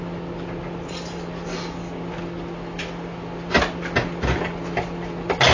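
Metal clinks and knocks of pump parts being handled at a bench vise on a steel-topped workbench: a few sharp strikes from about three and a half seconds in, the loudest just before the end. A steady low hum runs underneath.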